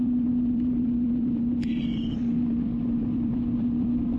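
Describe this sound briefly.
Four-cylinder sport motorcycle engine running steadily at high revs under way.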